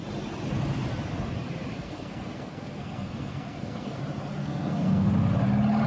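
Mercedes-AMG GT's 4.0-litre twin-turbo V8 driving slowly past in traffic, its engine note growing louder as it comes close about four and a half seconds in.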